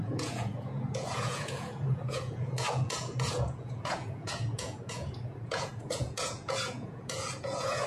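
Plastic slotted spatula scraping and tossing diced vegetables and beans around a nonstick wok, in quick repeated strokes about two to three a second.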